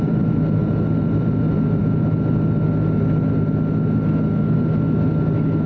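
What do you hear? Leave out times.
Steady cabin noise of an Airbus A330-300 in flight, heard inside the cabin: the jet engines' low, even drone with a thin steady high whine above it.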